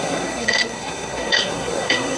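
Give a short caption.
Steel hand tools clinking against metal in a car's engine bay: about a dozen short, lightly ringing clinks, scattered.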